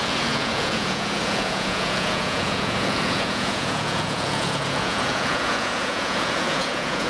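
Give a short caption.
Jet engine noise of a Boeing 777-300ER with GE90 engines touching down and rolling out on the runway: a loud, steady rush.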